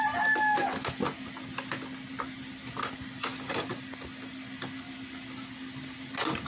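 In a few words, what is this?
rooster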